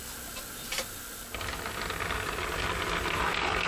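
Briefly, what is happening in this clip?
Model railway car carrying a camera, rolling along the track with a rumbling noise full of small clicks.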